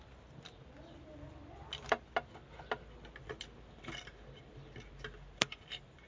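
Sparse sharp clicks and taps of small plastic model-car parts being handled and pressed together, the loudest about two seconds in and another near the end.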